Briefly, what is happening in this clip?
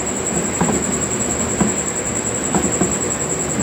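Steady high-pitched pulsing trill, insect-like, with a few soft knocks scattered through it.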